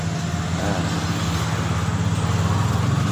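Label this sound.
engine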